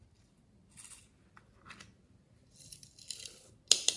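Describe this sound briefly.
Plastic novelty containers being handled.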